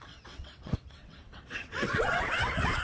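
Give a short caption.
A person laughing in short rapid bursts.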